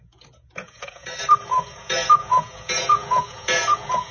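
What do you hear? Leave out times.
Hubert Herr Black Forest cuckoo clock ticking, with its bellows cuckoo call sounding in three bursts as the hands are turned.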